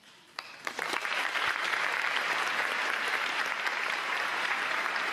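Audience breaking into applause at the end of a choral piece: a single clap about half a second in, then many hands joining within a second into steady clapping.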